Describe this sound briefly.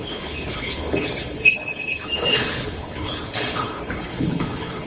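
Metal squeaking in short high squeals.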